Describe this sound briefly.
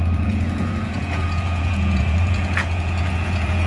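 Diesel engines of a Massey Ferguson 385 tractor, stationary, and a backhoe excavator running together in a steady low drone while the excavator digs soil and loads it into the tractor's trolley. Faint high whining tones come and go over the drone.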